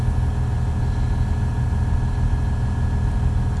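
Caterpillar 980M wheel loader's diesel engine idling steadily, heard from inside the cab: a constant low hum with a few steady higher tones over it.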